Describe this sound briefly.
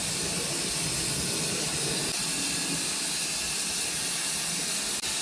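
Aerosol spray can hissing steadily as high-temperature paint is sprayed onto a motorcycle muffler.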